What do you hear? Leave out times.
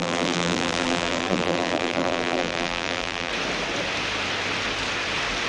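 Thunderstorm.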